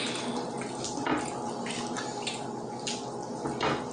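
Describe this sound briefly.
Eating sounds from people tearing into fried chicken with their hands: scattered wet clicks and lip smacks, with occasional taps on the plates, over a steady background hum.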